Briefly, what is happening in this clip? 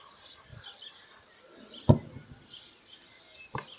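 A football being kicked.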